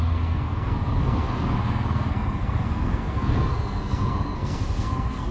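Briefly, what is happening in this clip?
Honda CBX 250 Twister's single-cylinder four-stroke engine running while the motorcycle is ridden, along with wind noise.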